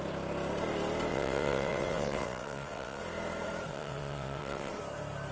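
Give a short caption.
KTM Duke single-cylinder motorcycle engine running as the bike rides across grass and slows, its sound easing down.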